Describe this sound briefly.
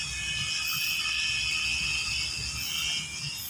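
Insects chirring in steady, pulsing high trills over the rice fields.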